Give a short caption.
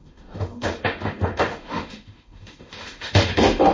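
A cat knocking its food bowl about on a wooden floor.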